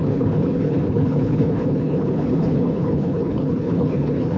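Steady cabin noise of an Airbus A320 in flight, heard from a window seat over the wing: a constant low rush of the jet engines and the airflow.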